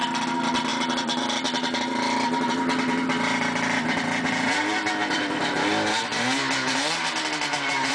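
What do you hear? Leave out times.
1979 Kawasaki Invader 440 snowmobile's two-stroke engine running open through a gutted stock exhaust pipe. It idles steadily.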